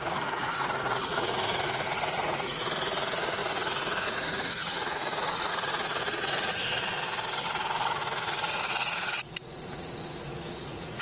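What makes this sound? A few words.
scroll saw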